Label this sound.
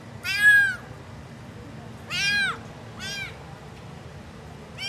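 kitten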